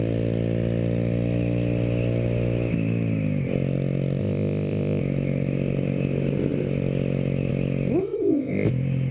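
Honda Grom's small single-cylinder engine running under way at a steady speed. Its pitch drops about two and a half seconds in, then holds lower. Near the end the engine pitch rises and falls quickly in a brief rev.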